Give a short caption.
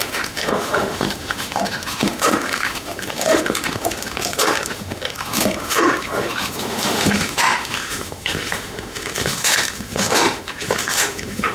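Pit bull chewing and gnawing a strip of raw meat held close to the microphone: irregular clicks of teeth and smacks of the jaws, with no steady rhythm.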